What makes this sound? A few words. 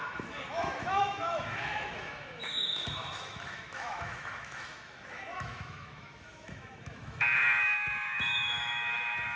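buzzer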